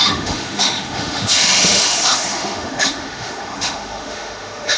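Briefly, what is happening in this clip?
Oil-fired X class steam locomotive No. 37391 chuffing slowly while it hauls a rake of coaches during shunting.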